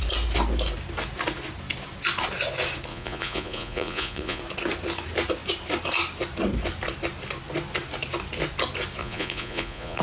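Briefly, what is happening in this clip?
Close-miked chewing and biting of braised pork trotter and leafy greens: many short, wet clicks and crunches.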